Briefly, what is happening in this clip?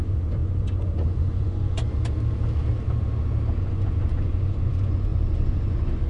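DAF CF lorry's diesel engine running steadily, a low drone heard from inside the cab.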